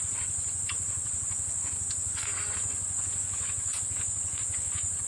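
Steady high-pitched insect drone over a low, fast, even pulsing, with faint small clicks and scrapes of food being picked up by hand from a plate.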